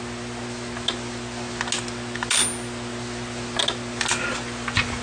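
Scattered sharp mechanical clicks, about eight of them, the loudest near the middle with a brief high ring, over a steady low mains hum. They come from a mechanical Zenith Space Command hand remote being pressed and the relays of a Zenith Space Command 600 receiver chassis clicking as they answer the channel-up command.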